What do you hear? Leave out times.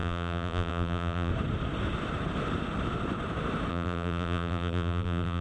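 Motorcycle engine running steadily at cruising speed, with wind rushing over the bike-mounted camera's microphone.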